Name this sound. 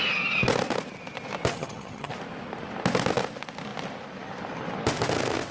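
fireworks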